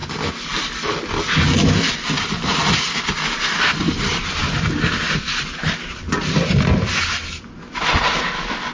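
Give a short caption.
Scattered handling noises: rubbing and light knocks of parts and tools being worked by hand.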